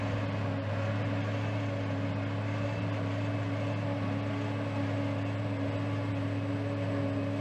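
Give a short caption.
John Deere 8800i self-propelled forage harvester chopping grass for silage, running steadily under load with a deep hum and a set of higher steady whining tones.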